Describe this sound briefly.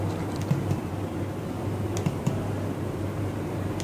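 A few faint, soft taps of abdominal percussion.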